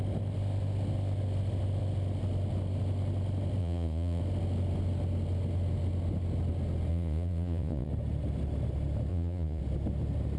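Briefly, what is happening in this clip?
1966 Triumph TR6R Trophy's 650cc vertical-twin engine running under way as the motorcycle is ridden, its note stepping up and down a few times with changes in throttle.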